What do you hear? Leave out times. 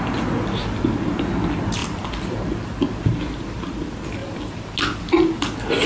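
Close-miked chewing and biting of catfish head and yam in pepper soup, with many scattered sharp clicks and small wet mouth sounds.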